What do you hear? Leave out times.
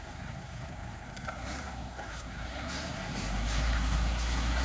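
Mahindra Thar's engine revving under load as the 4x4 climbs loose sand.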